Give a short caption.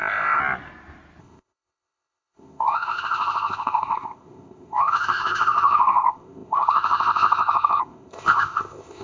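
A series of animal calls.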